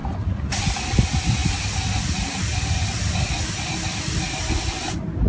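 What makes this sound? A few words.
paint spray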